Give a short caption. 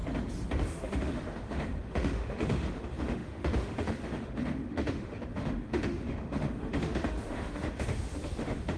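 Freight train of autorack and double-stack container cars rolling past close by: a steady rumble of steel wheels on rail with rapid, continuous clacking.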